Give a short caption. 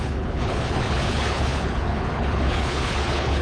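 Motor boat under way.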